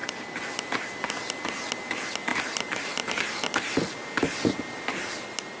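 Irregular sharp clicks and soft scratchy rubs, several a second, as a cat's fur and face brush and bump against a MacBook close to its built-in microphone, over a faint steady high whine.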